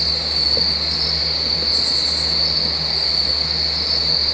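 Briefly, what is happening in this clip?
Steady, unbroken high-pitched trilling of crickets.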